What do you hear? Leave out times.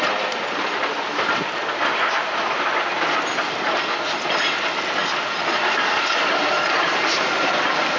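Steam train led by a maroon coach, with LMS Stanier 8F 48151 behind it, rolling slowly towards and past the platform. Wheels click over the rail joints and it grows louder as it comes near, with some hiss of steam.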